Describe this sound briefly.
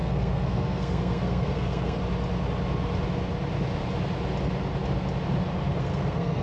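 Steady drone of a Freightliner semi-truck's diesel engine and road noise, heard from inside the cab while driving at a constant speed.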